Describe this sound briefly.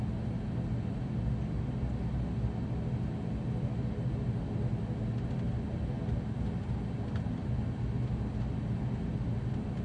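ATR 72 twin-turboprop engine and propeller drone heard from inside the cabin while the plane taxis.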